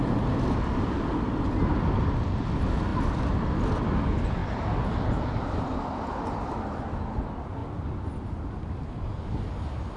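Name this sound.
traffic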